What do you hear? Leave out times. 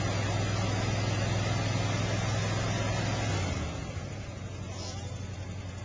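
Ford F-150's 351M/400 V8 running cold after a start.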